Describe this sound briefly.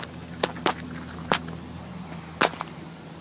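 A hen pecking at an iPhone, its beak striking the phone in sharp, irregular taps.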